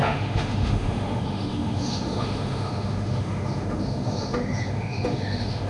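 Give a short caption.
Small birds chirping over steady outdoor background noise.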